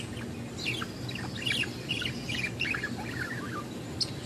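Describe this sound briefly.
Female budgerigar singing, a run of quick, high chirps and chattering notes that keeps going.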